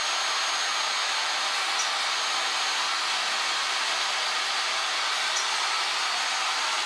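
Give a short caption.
A machine's motor running steadily, a loud even rush with a faint high steady tone on top, from another machine running in the garage.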